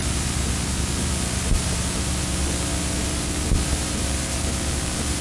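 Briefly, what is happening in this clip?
Steady electrical hum and hiss from a blank, black-picture stretch of a video-tape transfer.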